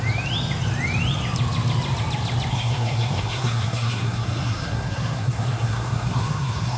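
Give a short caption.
An emergency vehicle siren wailing.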